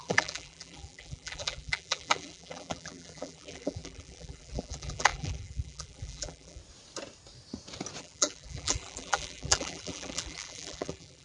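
A run of irregular light clicks and knocks, with a few heavier low thuds around the middle.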